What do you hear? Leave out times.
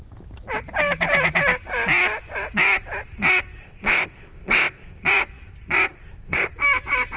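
Waterfowl calling: a long series of short goose-like honks and quacks, repeated in quick bursts.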